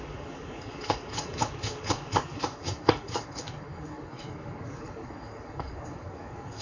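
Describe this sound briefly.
Chef's knife chopping and mincing fresh ginger on a plastic cutting board: irregular sharp taps, sometimes in quick runs of several strokes.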